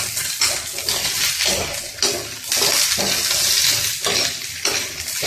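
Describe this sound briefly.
Chopped mixed vegetables sizzling in hot oil in a kadhai, freshly added over softened onions, while a metal spatula stirs them, with frequent sharp clacks and scrapes against the pan.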